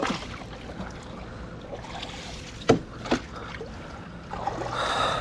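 Two sharp knocks aboard a small fishing boat, a little under half a second apart about three seconds in, over a low steady hum.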